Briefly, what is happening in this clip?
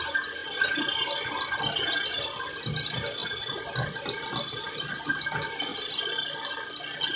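Metal lathe running with a parting tool cutting into the back of a steel bolt head, used to square the face: a steady motor hum under a high cutting whine with scraping and rattling chips.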